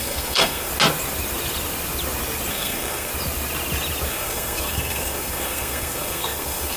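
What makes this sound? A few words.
clicks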